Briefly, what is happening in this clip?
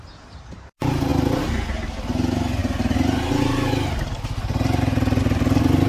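Motorcycle engine running on the move, heard over a few abrupt cuts, its pitch wavering with speed.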